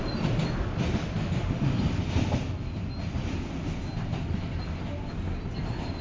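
R160A-2 subway car running on the rails, heard from inside the car: a loud, steady low rumble of wheels and running gear with scattered clicks from the track, more of them in the first half.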